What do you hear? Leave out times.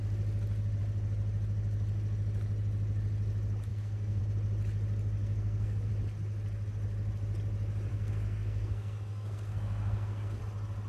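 A canal boat's engine running steadily while under way, a loud constant low hum.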